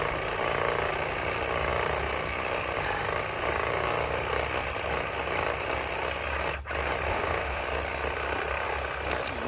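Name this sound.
pole saw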